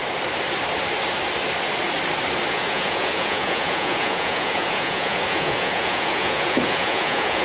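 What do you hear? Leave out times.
Steady rain falling on a wet tiled courtyard floor and potted plants: an even hiss of drops with no letup.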